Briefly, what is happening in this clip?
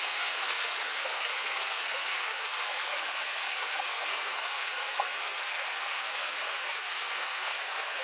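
Small waterfall trickling and spilling down a rock face into a pool, an even, steady hiss of falling water.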